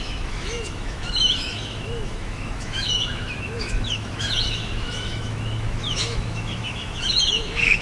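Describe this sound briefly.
Several birds chirping and calling, with many short high notes and quick downward-sweeping whistles, over a softer repeated low note and a faint steady hum.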